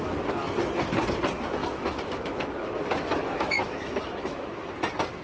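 Narrow-gauge train running along the track: a steady rumble with irregular clicks and clatter from the wheels over the rail joints.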